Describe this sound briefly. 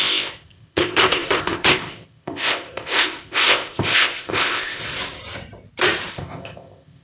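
Paint being scrubbed onto a large stretched canvas by hand, in scratchy, hissing strokes.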